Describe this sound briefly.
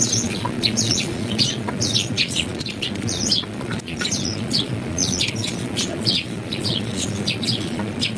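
Small birds chirping in a rapid, continuous run of short, high, falling notes over a steady background rush.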